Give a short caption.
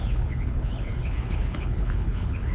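Small birds chirping in many short, repeated calls over a steady low rumble.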